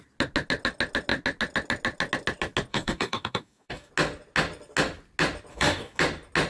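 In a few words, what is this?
wood chisel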